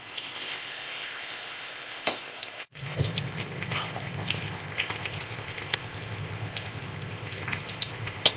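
Fritter batter deep-frying in hot oil in a wok: a steady sizzle with frequent small crackles and pops. The sound cuts out briefly about two and a half seconds in, and after that a low steady hum runs under the sizzle.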